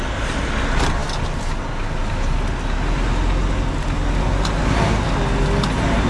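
Lorry's diesel engine and road noise heard from inside the cab while driving: a steady low rumble that grows a little louder partway through.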